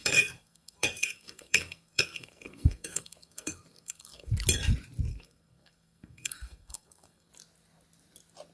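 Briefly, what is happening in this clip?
A metal fork clinking and scraping on a ceramic plate in many short strokes, with bouts of chewing of oven chips in between.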